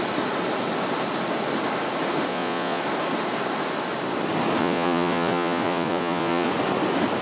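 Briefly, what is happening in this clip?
A mountain river at near flood stage rushing through whitewater rapids, a steady loud rush of water.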